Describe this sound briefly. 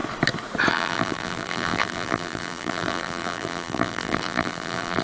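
Scott Spark mountain bike rattling over a rough woodland track: irregular sharp clicks and knocks from the bike jolting over bumps.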